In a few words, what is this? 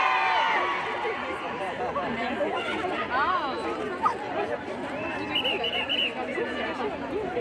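crowd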